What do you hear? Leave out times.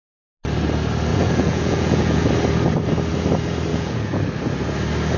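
Vehicle engine running while riding along a road, with wind blowing over the microphone.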